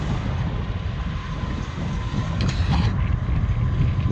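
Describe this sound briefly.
NR class diesel-electric freight locomotives rumbling low and steady as a freight train approaches, with a faint steady whine above the rumble.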